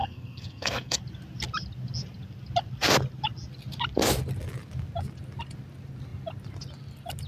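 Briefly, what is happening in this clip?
Grey francolin pecking at dry soil: many soft scattered ticks.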